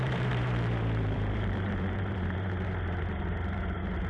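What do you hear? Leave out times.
Quad bike (ATV) engine heard up close, running at a steady high engine speed.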